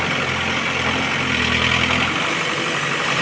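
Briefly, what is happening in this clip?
Case 851EX backhoe loader's diesel engine running while its backhoe arm digs.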